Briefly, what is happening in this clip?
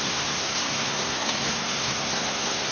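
Gentle rain falling steadily: an even hiss with faint scattered taps of individual drops.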